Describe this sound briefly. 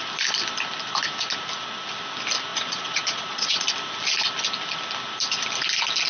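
Foil trading-card pack wrapper being torn open and crinkled by hand.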